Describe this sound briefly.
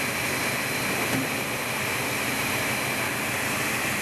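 Sliding table saw of a combination woodworking machine cutting through a plywood panel: a loud, steady sawing noise.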